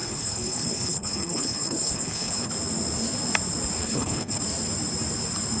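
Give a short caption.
Steady, high-pitched insect chorus of two unbroken shrill tones.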